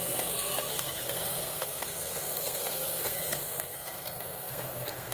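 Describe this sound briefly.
N-gauge model train running on sectional track, hauling KATO 14-series 700 'Super Express Rainbow' cars: a steady whir from the motor with a rapid patter of wheel clicks over the rail joints.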